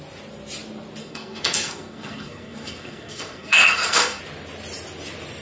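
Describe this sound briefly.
Kitchenware being handled at a wire dish rack: scattered knocks and clinks as dishes are moved and lifted out.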